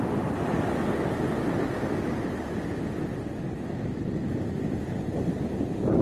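Ocean surf breaking and washing up a sandy beach, mixed with wind rushing over the microphone, with a short louder gust near the end.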